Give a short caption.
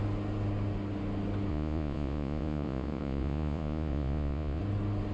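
A car's engine heard from inside the cabin while driving.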